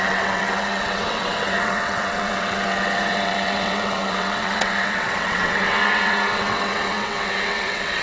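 Ski-Doo XP 800 two-stroke snowmobile engine running at a steady, droning pitch as the sled climbs across a snowy slope.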